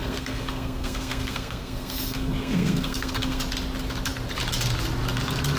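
Typing on a computer keyboard: a run of key clicks, sparse at first and coming thick and fast from about halfway in.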